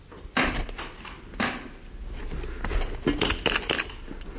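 Airsoft replicas firing single shots: two sharp cracks about a second apart, then three in quick succession about three and a half seconds in.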